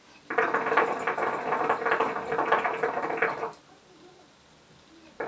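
Hookah water bubbling as smoke is drawn through the hose: a long draw of about three seconds starting about half a second in, then a shorter one near the end.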